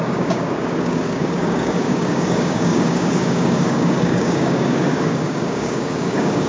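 Steady drone of a sportfishing boat's engine running, mixed with a wash of wind and water noise.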